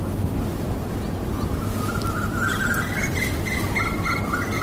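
Low outdoor background hum. From about halfway, a series of short, high chirping notes repeats.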